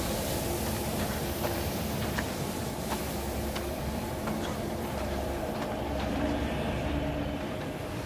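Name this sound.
drone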